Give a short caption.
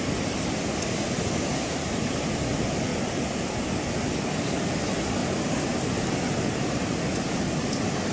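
Wind blowing on the microphone over ocean surf breaking in the distance: a steady, even rush of noise.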